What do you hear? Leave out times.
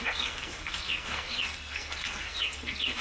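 Poultry calling in the background.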